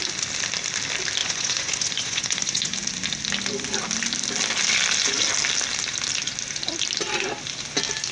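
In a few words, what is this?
frying oil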